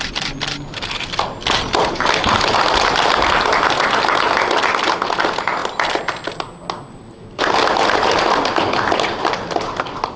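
Audience applauding, a dense crackle of many hands clapping that dips about seven seconds in and comes back sharply.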